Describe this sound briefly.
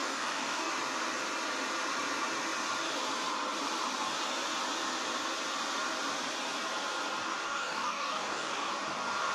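Handheld electric hair dryer running steadily, blowing on a wet dog's coat: an even rush of air with a faint steady motor whine.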